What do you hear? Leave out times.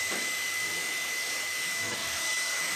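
Wet/dry shop vacuum running, its hose nozzle sucking out the floor of an aluminum truck toolbox: a loud steady rush of air with a thin high whine.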